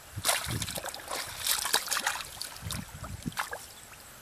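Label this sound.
water splashing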